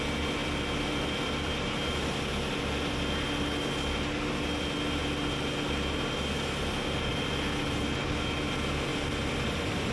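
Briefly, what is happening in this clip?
Rollback tow truck's diesel engine running steadily with the hydraulics working the bed. A steady whine sits over the engine as the loaded bed is brought back toward level.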